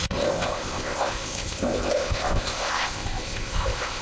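Water trickling and spattering over soaked ground: a steady light hiss with scattered small drips and splashes.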